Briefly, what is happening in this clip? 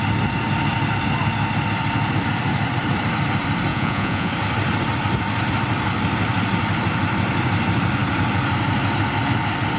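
Crane truck's diesel engine idling steadily.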